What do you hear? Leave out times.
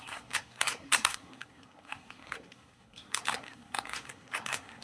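Two 3x3 Rubik's cubes being speed-solved: quick, irregular plastic clicking and clacking as the layers turn, coming in runs of several turns with short gaps between.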